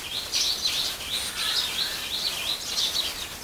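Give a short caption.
Small birds chirping busily, a steady stream of short, high chirps overlapping one another.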